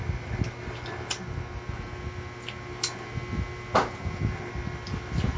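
Close-up chewing and mouth noises of someone eating fried fish, with a few sharp clicks, over a steady fan-like machine hum.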